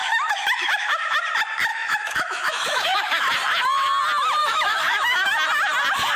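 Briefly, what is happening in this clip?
Several women laughing loudly together, high-pitched and overlapping.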